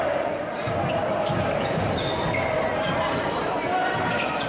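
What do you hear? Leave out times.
A basketball being dribbled on a hardwood gym floor, with repeated bounces. Crowd voices echo through a large gymnasium throughout.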